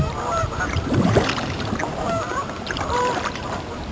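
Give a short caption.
A kayak being paddled slowly, with paddle strokes and water dripping off the blade. Short repeated bird calls sound in the background throughout.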